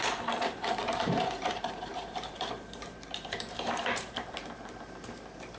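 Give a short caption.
A monk parakeet pecking and nibbling at sunglasses and other small hard objects on a desk. Its beak taps, clicks and rattles against them in bursts of rapid clicks with short pauses between.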